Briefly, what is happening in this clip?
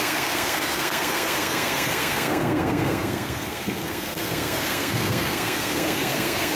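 Heavy rain mixed with hail pelting steadily on the street, car roofs and stall awnings.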